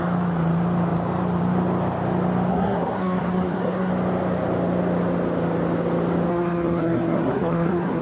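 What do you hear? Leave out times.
Turbocharged diesel engine of a John Deere pulling tractor running flat out under load as it drags the sled.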